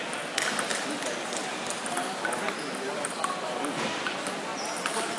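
Table tennis rally: the celluloid ball clicking sharply off paddles and table at irregular intervals of roughly a second, some hits in quick pairs, over the murmur of a crowded sports hall.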